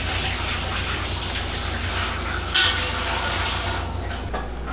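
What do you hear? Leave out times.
Steady room noise with a low hum.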